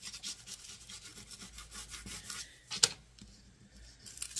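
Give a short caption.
Transfer foil being rubbed down onto sticky tape with a small pad and fingertips: a faint scratchy rubbing.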